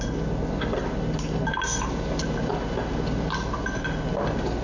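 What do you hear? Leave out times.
Ice cubes being put into tall glasses one by one, clinking and knocking against the glass, with scattered sharp clinks throughout.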